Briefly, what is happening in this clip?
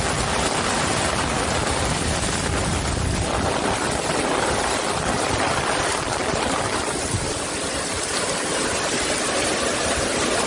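Heavy rain pouring down steadily.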